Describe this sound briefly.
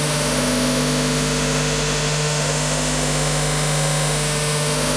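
Steady electrical mains hum with a faint hiss, even and unchanging throughout.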